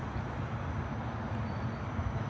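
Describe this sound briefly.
Steady road traffic noise: an even, low rumble of vehicles with no single one standing out.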